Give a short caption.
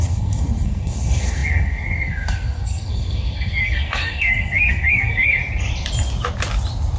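Woodland birdsong: several small birds chirping and warbling in short phrases, over a steady low rumble.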